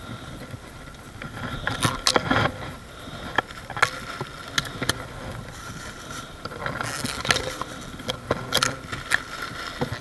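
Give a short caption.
Gloved hands handling and tearing the papery shell of a bald-faced hornet nest, with scattered sharp knocks and scrapes against the ribbed metal siding and aluminium ladder.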